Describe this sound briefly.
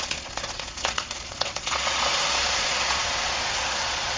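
Fried rice sizzling in an electric hot pot while a metal spoon stirs and scrapes it around the pan, with frequent clicks and scrapes of the spoon on the pan.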